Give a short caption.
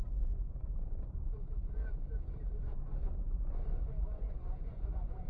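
Car interior noise while driving slowly over a rough dirt and gravel road: a loud, steady deep rumble of engine and tyres, with occasional small knocks.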